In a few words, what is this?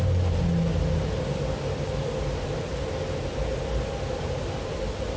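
rumble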